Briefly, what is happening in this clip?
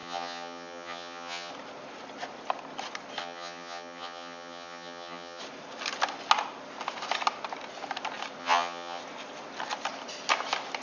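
Red plastic toy monster truck handled and wiped with a cloth: irregular clicks and knocks of hard plastic and rubber wheels.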